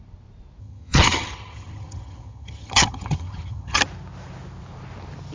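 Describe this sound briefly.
A single shot from a smoothbore lever-action .22 LR Henry Garden Gun firing a CCI rat-shot shotshell, with a short echo trailing off.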